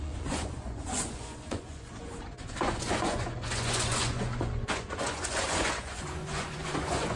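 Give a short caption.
Cardboard box and plastic wrapping handled as an aftermarket front lip is unpacked: scattered knocks and scrapes.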